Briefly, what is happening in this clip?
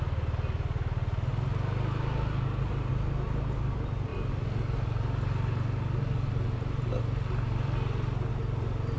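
A car's engine and road noise as it drives slowly along a busy street: a steady low rumble, with other vehicles and scooters around.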